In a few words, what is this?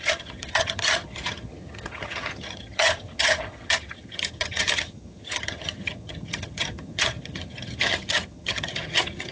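handling noise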